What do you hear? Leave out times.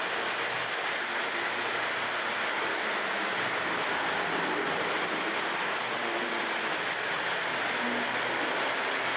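Several model trains running at once: the steady, noisy rumble and clatter of their wheels and motors on the track, mostly from the O scale trains.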